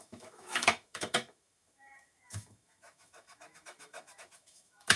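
Pencil scratching and tapping on a paper worksheet, with several louder rustling bursts, the loudest about half a second in and again near the end, and a run of faint quick ticks in between.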